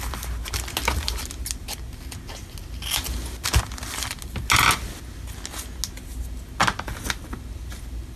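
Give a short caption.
Washi tape and paper being handled: a strip of tape pulled, cut with small scissors and pressed down onto a journal page. Quiet scattered clicks and rustles.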